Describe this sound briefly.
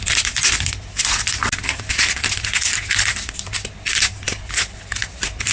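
Wrapped tea bag sachets and plastic packaging crinkling and rustling as hands shuffle through them, with many irregular sharp crackles.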